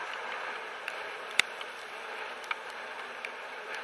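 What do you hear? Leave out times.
Steady rushing noise during a BASE jumper's canopy descent, with scattered faint ticks.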